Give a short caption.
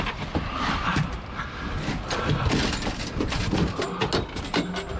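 Repeated knocks, thumps and clatters on a fiberglass boat deck as a large red drum is shaken out of a landing net and unhooked, with a continuous low rumble underneath.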